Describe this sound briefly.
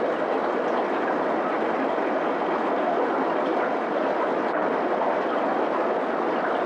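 Steady rushing and bubbling of aquarium aeration and water in a tank of angelfish.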